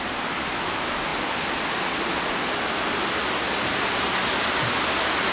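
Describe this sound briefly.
Creek water cascading over rock shelves into a pool: a steady rush that grows slightly louder.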